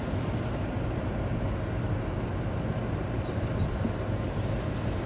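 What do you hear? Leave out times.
Steady low rumble of outdoor background noise, even throughout, with no distinct event.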